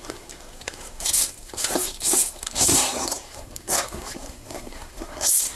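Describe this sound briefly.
A person eating pasta close to the microphone: continual chewing and biting.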